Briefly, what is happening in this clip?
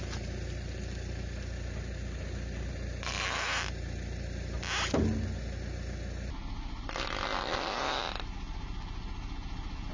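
A car's tyre crunches slowly over gravel, with a low engine hum underneath.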